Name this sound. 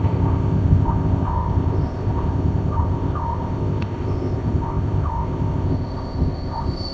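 scops owl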